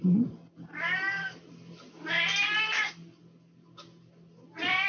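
A domestic cat meowing three times, each call drawn out for under a second.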